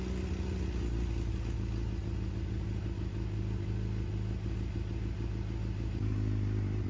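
2009 Suzuki GSX-R750's inline-four engine idling steadily just after starting. It holds its idle without hesitation now that a clogged fuel pump filter has been replaced.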